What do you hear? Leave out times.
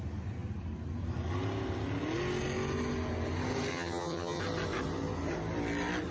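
Monster truck engines revving hard, their pitch rising and falling as the trucks drive, with several sharp bangs along the way.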